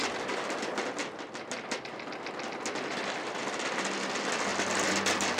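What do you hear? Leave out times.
Anchor windlass motor running with a steady whine as it hauls in the rope rode.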